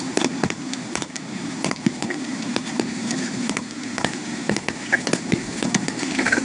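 Boxing gloves hitting focus mitts: sharp slaps in quick combinations, often two or three in a row, at uneven intervals.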